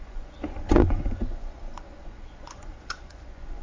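Handling sounds as the amber plastic lens is taken off a chrome turn-signal housing: one short thump about a second in, then a few faint clicks.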